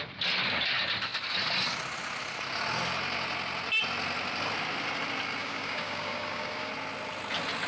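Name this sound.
backhoe loader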